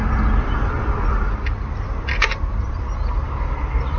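A single sharp click about two and a half seconds in: the Hasselblad 500C/M firing its shutter with the mirror already locked up, over a steady low background rumble.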